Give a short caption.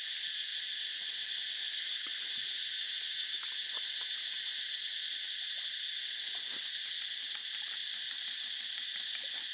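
Loud, steady chorus of calling insects, a high drone in several layers.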